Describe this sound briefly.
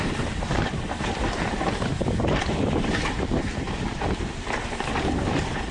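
Wind buffeting the microphone of a camera on a mountain bike descending a dirt trail, over the steady rumble of the tyres on the dirt and the bike rattling and knocking over bumps.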